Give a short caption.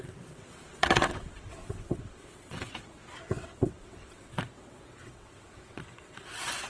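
Kitchen knife cutting limes into wedges on a wooden cutting board: sharp knocks of the blade meeting the board, in uneven clusters, over a background of buzzing insects.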